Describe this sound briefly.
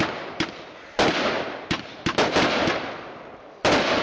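Fireworks going off: a rapid series of loud bangs in irregular clusters, about fourteen in all, as shots launch and burst overhead, each bang trailing off before the next.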